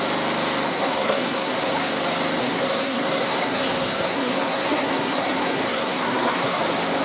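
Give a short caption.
Gherkin grading machine running: a steady, loud mechanical drone with a constant hum, as gherkins pass over the grader and drop onto the conveyor belt.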